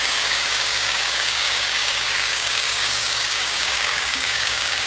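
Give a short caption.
Cornish hens frying in butter in an enameled cast-iron Dutch oven, a steady sizzle as the skin browns.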